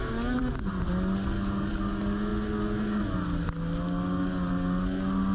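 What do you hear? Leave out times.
Snowmobile engine running at trail-riding speed, heard from the rider's seat.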